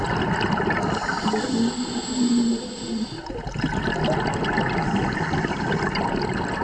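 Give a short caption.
Scuba diver breathing through a regulator underwater.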